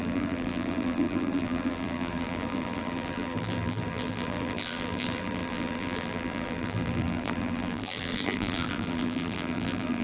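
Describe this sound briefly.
Inside a BKM 321 trolleybus: a steady electric hum runs under the cabin noise.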